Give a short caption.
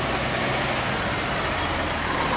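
Fire engine's diesel engine running steadily at close range: a loud, even low drone.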